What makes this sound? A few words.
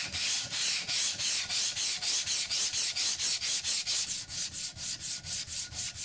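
sandpaper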